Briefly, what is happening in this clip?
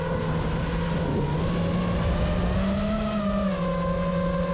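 FPV racing quadcopter's motors and propellers giving a steady buzzing whine.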